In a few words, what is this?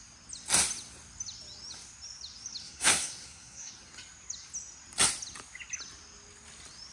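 sickle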